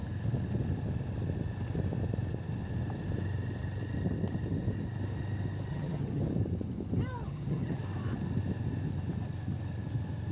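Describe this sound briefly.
A motor vehicle's engine running steadily close by, with a constant low rumble, and a few short rising-and-falling shouts or calls scattered through.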